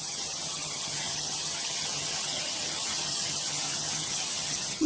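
Steam locomotive letting off a steady hiss of steam, then a single low steam whistle blast starting about five seconds in.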